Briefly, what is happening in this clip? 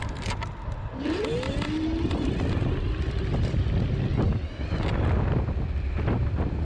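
Dualtron Raptor 2 electric scooter riding over asphalt, heard from beside its front wheel: a steady deep rumble of wind and tyre on the road, with frequent knocks and rattles as the wheel goes over rough patches.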